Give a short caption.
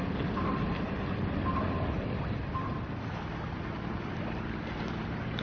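Harbour ambience: wind on the microphone over a steady low engine hum.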